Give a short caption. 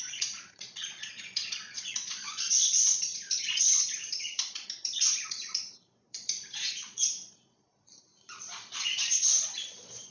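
Several budgerigars chirping and chattering in quick, overlapping runs of high calls, breaking off briefly a few times.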